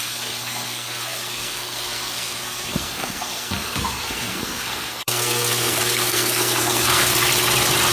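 Dairy milking system in its sanitize cycle: sanitizer water rushing steadily through the milking units and hoses on the wash sink, with a steady low hum under it. A few low knocks come around three seconds in. The sound cuts off for an instant about five seconds in and comes back louder.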